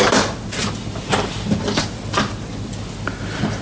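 Small scissors and cardstock handled on a desk: one sharp click about a third of a second in, then a few faint scattered taps and snips as cutting begins.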